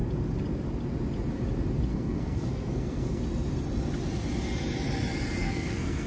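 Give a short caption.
Steady low road and engine noise inside a moving car's cabin.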